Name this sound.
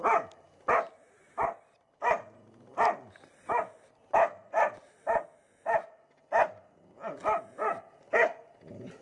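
dog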